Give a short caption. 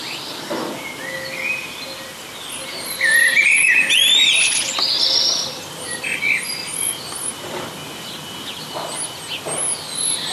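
Songbirds singing.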